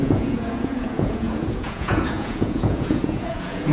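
Felt-tip marker scratching and squeaking on a whiteboard as a word is written, in short irregular strokes, under a faint low voice.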